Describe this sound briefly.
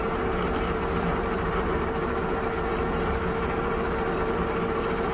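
Mitsubishi manual lathe running under power while single-point threading an 8 mm pitch thread along a long steel shaft held in a follower steady rest: the steady whine of the machine over the noise of the cut.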